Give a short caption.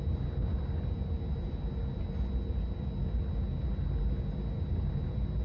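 Cabin noise inside an Airbus A320-200 taxiing: a steady low rumble from the jet engines at taxi power, with a steady hum and a faint high whine running through it.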